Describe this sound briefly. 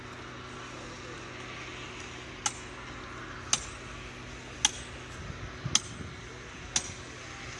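Hammer blows ringing on steel at a thermite rail weld.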